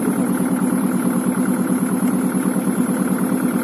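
Tractor engine running steadily with an even, rapid chug.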